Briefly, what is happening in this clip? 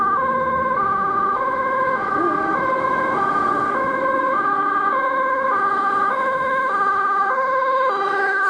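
A vehicle engine accelerating.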